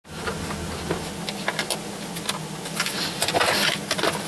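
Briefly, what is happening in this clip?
Light metallic clicks and clinks of small screws and a hand tool being handled on the metal base of a Festool Kapex miter saw.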